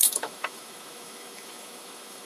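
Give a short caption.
Glassware and a beer can set down on a wooden barrel top.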